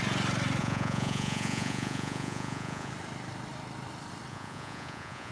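Airbus A319's two CFM56-5B turbofan jet engines at takeoff thrust as the airliner rolls away down the runway: a deep rumble with a jet hiss above it, loudest about a second in, then fading steadily as it recedes.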